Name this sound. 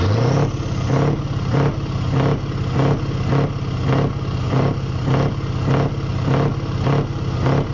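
truck engine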